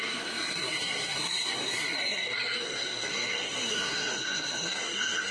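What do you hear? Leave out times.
Subway train's steel wheels squealing on curved track.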